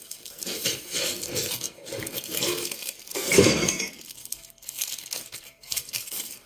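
Aluminium foil crinkling and rustling in irregular bursts as it is opened by hand from around a tamal, the loudest crinkle a little past halfway.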